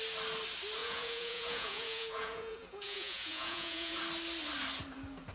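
Graco 390 airless paint sprayer gun spraying paint onto a wall in two bursts of about two seconds each: a loud, even hiss that starts and stops sharply as the trigger is pulled and released.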